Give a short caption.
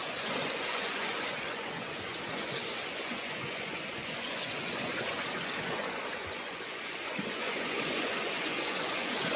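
Small Baltic Sea waves washing in over shallow sand at the shoreline.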